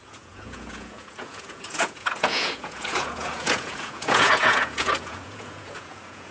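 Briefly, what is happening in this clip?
Safari game-drive vehicle driving over rough ground: its engine runs under a constant rattle and clatter from the bodywork.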